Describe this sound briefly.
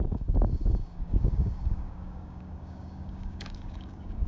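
Wind buffeting the camera microphone.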